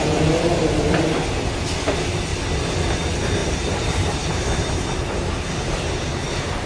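London Underground station machinery: a steady low mechanical rumble with some clatter, and a wavering tone in the first second and a half.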